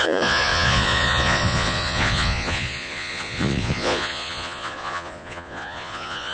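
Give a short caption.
RC buggy's motor whining, its pitch rising and falling as the throttle is worked.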